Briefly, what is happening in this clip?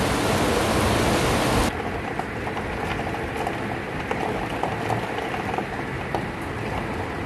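Heavy rain pouring down, a steady even hiss.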